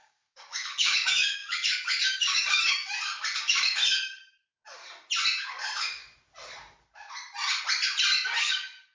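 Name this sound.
parrot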